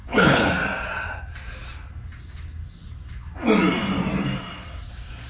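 A man's straining exhales during pull-ups: two loud groaning breaths about three seconds apart, each falling in pitch.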